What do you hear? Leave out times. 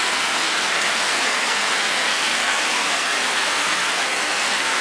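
Steady, even hiss of running water.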